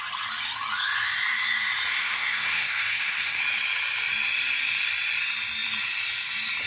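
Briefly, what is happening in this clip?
Espresso machine steam wand hissing into a jug of milk, frothing it for a cappuccino.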